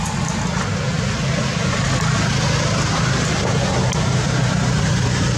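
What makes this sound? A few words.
background noise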